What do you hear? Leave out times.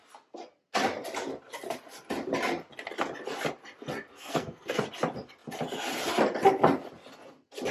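Cardboard box and packing inserts rustling and scraping in irregular bursts as a flamingo lawn statue is pulled out of them.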